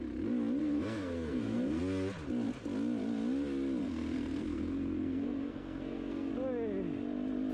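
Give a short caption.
Enduro dirt bike's engine revving up and down with the throttle, heard close up from the rider's seat.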